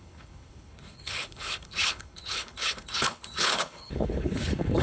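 A cordless drill driving deck screws through a galvanized hurricane tie into pressure-treated 2x4 framing. A run of sharp clicks about three a second comes first, then about four seconds in the drill runs steadily and louder as a screw goes in.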